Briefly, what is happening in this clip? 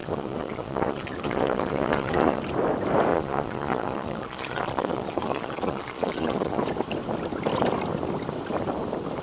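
Wind blowing over the microphone on open, choppy water, with the wash of small waves.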